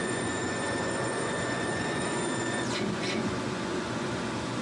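Brother GTX direct-to-garment printer running: a steady machine hum with a high whine that cuts off suddenly near the three-second mark, followed by two quick sweeping sounds from the mechanism.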